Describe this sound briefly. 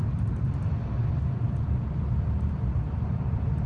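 Scania L94UB CNG bus's gas engine and driveline running on the road, heard from inside the passenger cabin.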